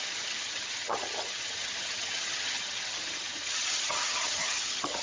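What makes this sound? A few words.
frying food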